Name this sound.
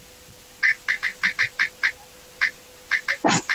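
clicking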